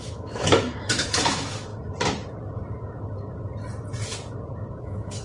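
Kitchen work clatter: a few sharp knocks and clinks of dishes and utensils, the loudest in the first two seconds or so, with short rustling scrapes later, over a steady low hum.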